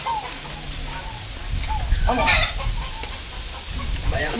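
Hens clucking: short calls scattered through, with a quick run of them near the end, over a low rumble.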